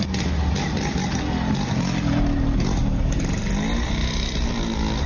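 Small moped engine revving as it pulls away with two riders aboard, its pitch rising and falling; it cuts off just before the end.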